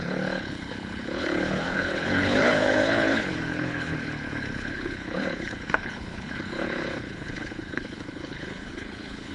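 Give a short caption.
Off-road motorcycle engine being ridden.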